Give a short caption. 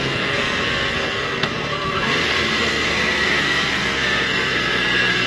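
Triumph Tiger 660's inline three-cylinder engine running while the motorcycle is ridden on the road, heard from the rider's position.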